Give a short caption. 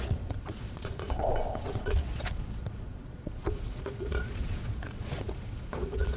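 Light clinks and taps of a small tea set and cards being handled on a tabletop.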